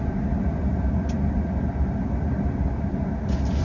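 Steady low rumble of background noise inside a Tesla Model 3 cabin, with a single faint tick about a second in.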